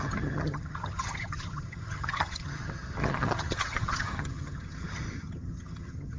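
Shallow salt water splashing and sloshing around a hooked speckled trout as it is drawn alongside and taken by hand, with a flurry of small splashes in the middle. Wind runs across the microphone throughout.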